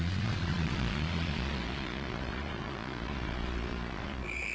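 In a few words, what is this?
aircraft engine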